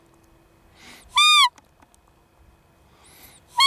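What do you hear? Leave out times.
Roe deer call blown by a hunter.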